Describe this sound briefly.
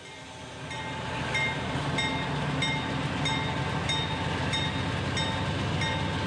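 Approaching freight train led by a GE C40-8W diesel locomotive, its engine and wheels rumbling louder as it nears.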